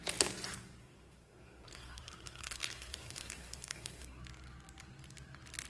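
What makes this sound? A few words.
slime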